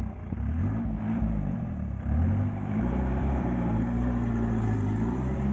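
Mahindra jeep's engine revving hard under load as it climbs a steep mud slope. The revs rise and fall over the first two seconds, dip briefly, then climb again and hold high.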